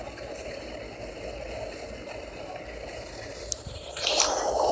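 Steady cabin noise of a jet airliner on final approach, heard from a window seat over the wing: the engine's hum and rushing air. Near the end a click, then a louder rushing swell.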